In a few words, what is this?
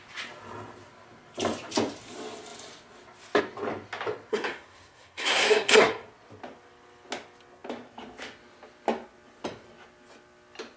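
hammer and clamps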